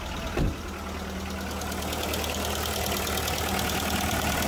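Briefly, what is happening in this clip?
Audi A2's four-cylinder petrol engine idling steadily.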